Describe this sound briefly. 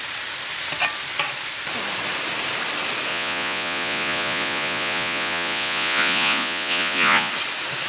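Prawns sizzling in hot oil in a large metal wok, with a steady frying hiss.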